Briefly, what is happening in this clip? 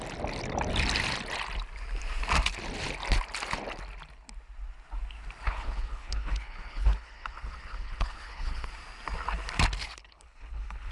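Whitewater rapid rushing and splashing around a camera that dips in and out of the water, with many sharp splashes and a heavy rumble of water buffeting the microphone.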